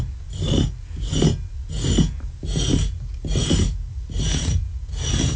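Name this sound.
pet brush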